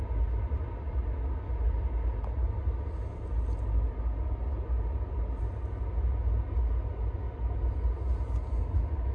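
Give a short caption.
Steady, low rumble inside an Amtrak Superliner sleeping car as the train runs: wheels on the rails and the car body, heard from the berth.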